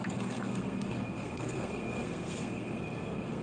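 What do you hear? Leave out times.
Small wind-driven waves lapping at a lake bank, with steady wind noise and a few faint clicks.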